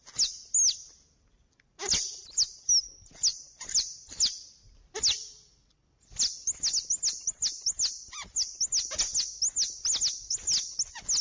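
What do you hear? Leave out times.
Forest squirrel calls played as a hunting lure.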